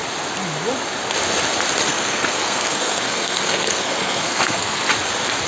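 Steady rain falling, with scattered close drops ticking; the hiss grows louder about a second in.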